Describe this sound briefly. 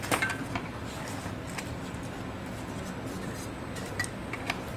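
Light metallic clinks and rattles of a car head unit's thin sheet-metal chassis being picked up and handled over its plastic frame.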